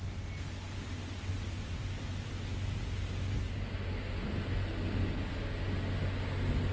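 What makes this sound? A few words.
boat engine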